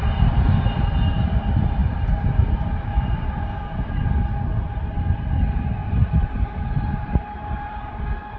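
Freightliner Class 66 diesel locomotive and its freight train running along the line: a steady low rumble with a constant whine of several pitched tones above it.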